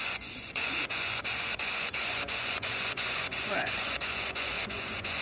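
Spirit box sweeping through radio stations: a steady static hiss chopped into short steps about four times a second.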